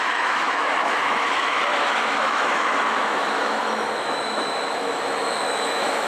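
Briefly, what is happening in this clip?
Stadler FLIRT electric multiple unit running into the station and passing close by.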